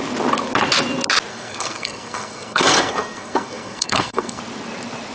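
A basketball bouncing on a concrete driveway: several separate sharp thumps spread over about three and a half seconds, the last two in quick succession.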